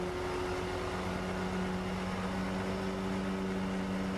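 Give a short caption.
Loaded dump truck's diesel engine running steadily under load.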